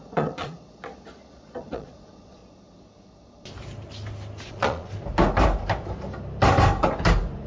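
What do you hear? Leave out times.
Scattered knocks, clatters and rubbing of kitchenware and slim induction cooktops being handled and set down on hard surfaces.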